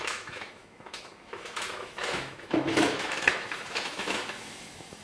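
Scattered light rustling and scraping of kitchen handling as dry semolina is measured out with a cup, quietening near the end.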